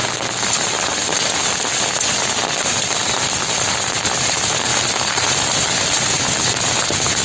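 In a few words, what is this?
rain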